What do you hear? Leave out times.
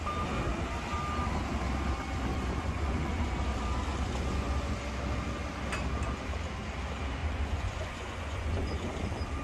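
Bulldozer's diesel engine running under load with a deep, uneven rumble, while a reversing alarm beeps over it in short repeated tones.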